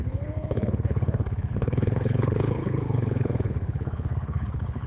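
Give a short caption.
A Vertigo 125 cc two-stroke trials motorcycle running at low revs with a few sharp throttle blips as it is ridden through slow, tight turns.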